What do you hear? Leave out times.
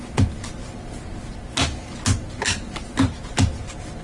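2019 Bowman baseball cards being flipped one by one off a hand-held stack, each card giving a sharp click.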